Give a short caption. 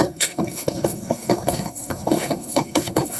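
Hands kneading flour dough in a steel mixing bowl, with scattered soft taps and knocks of hands and dough against the metal bowl.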